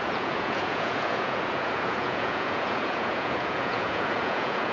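Steady rushing wash of water from a large container ship passing close by, its bow wave breaking along the hull.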